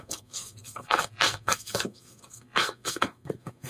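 Tarot cards being handled and shuffled: a run of short, irregular snaps and flicks of card against card.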